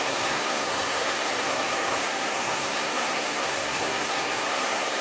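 Handheld electric hair dryer running steadily, blowing air.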